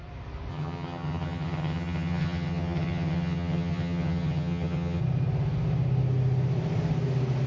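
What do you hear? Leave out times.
Freight train passing through a station.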